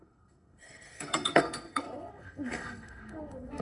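Glassware clinking and knocking as a glass flask is set over the mouth of a test tube held in a clamp on a metal stand. A short cluster of sharp clinks comes about a second in, with faint voices and handling noise after it.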